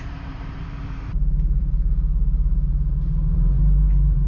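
Ford Transit camper van's engine running at low speed while the van is maneuvered and parked. About a second in the sound turns into a louder, deeper rumble with a fast, even pulse.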